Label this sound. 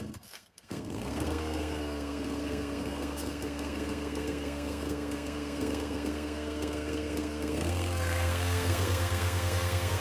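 brush cutter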